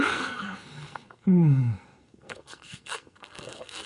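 A person's long breathy exhale, then a short voiced "ahh" falling in pitch, the satisfied sigh after a drink. After it come a few soft clicks and taps.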